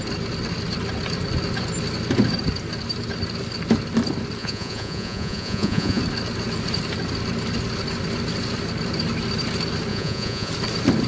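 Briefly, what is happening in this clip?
A machine engine running steadily, with a constant high whine over it, and a few scattered knocks.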